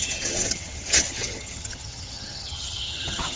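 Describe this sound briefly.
Rustling and crackling of dry leaves and twigs in the forest litter as a bolete mushroom is pulled up and handled, with a few sharp clicks.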